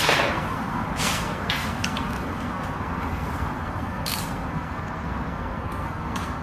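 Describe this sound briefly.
Steady low background rumble of a workshop, broken by several brief noisy scrapes.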